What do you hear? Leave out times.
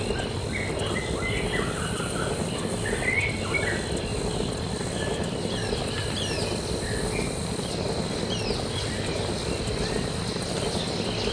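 Jungle-style ambience: many short bird chirps and calls, including runs of quick repeated pips, over a steady high insect whine and constant low background noise.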